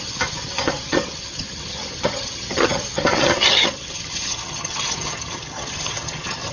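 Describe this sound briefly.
Cooking-pot and utensil sounds: a run of clinks and knocks from metal pans and a spoon.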